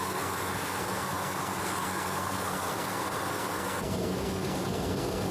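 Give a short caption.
Steady machine-like rush and low hum of a restaurant kitchen, changing abruptly a few times where the picture cuts.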